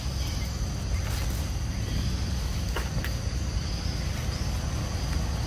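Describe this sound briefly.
Outdoor ambience: a steady high insect drone over a low rumble.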